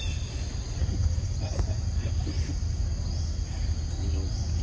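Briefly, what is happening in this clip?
Insects trilling steadily in a forest at two high pitches.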